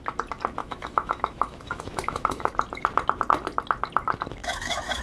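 Fish sauce glugging out of a bottle into a bowl of sauce: a quick, even run of glugs, about seven a second, for some five seconds. Near the end a spoon starts stirring and scraping in the ceramic bowl.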